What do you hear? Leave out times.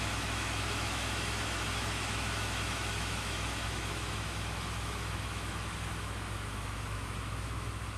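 A vehicle engine running steadily at idle: a deep, even hum that does not change.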